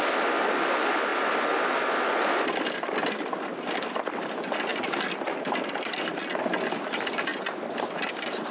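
Steady outdoor rush of wind and sea at the water's edge, then, about two and a half seconds in, irregular clicks, scuffs and knocks of footsteps on a concrete sea wall while carrying fishing rods. The sound cuts out abruptly shortly before the end.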